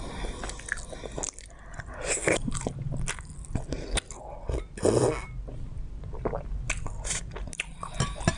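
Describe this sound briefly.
Close-miked eating: a person biting and chewing, with many irregular wet mouth clicks and smacks. The food includes soft, syrup-soaked rasgulla.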